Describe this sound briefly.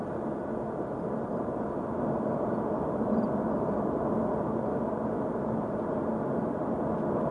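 Steady tyre and road noise with engine hum from a car driving on a rural road, heard inside the cabin.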